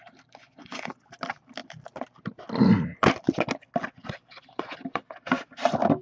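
Cardboard hobby box being torn open by hand and a metal card tin slid out of it: a busy run of rips, scrapes and clicks, with one sharp click about three seconds in.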